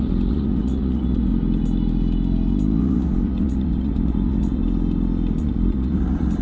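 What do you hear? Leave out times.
Motorcycle engine running at low speed in slow traffic.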